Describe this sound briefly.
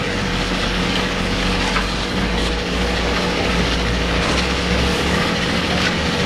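Rock crushers running with a steady mechanical hum and constant clatter, mixed with the Cat 345DL excavator's diesel engine working under load as it climbs the stockpile. The engine's low rumble rises and falls in stretches.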